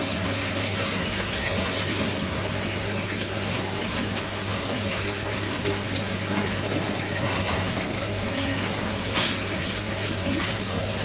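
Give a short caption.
Steady rush of water in an aquarium, with the low, even hum of a filter or pump motor running.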